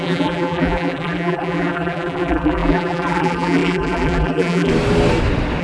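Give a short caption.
City street ambience: a steady hum of traffic and engines, with passers-by talking.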